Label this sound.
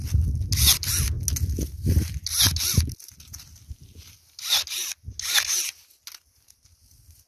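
handling noise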